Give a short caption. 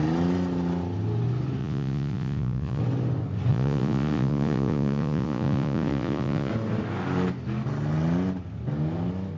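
Demolition derby pickup truck engines revving over and over, each rev rising and falling in pitch.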